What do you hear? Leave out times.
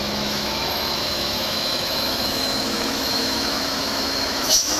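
Hino dump truck's diesel engine running slowly through a tight hairpin turn, a steady low drone.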